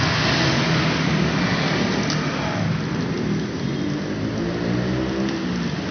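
Street traffic: steady road noise with a motor vehicle's engine humming nearby, its hum growing stronger in the middle and later part.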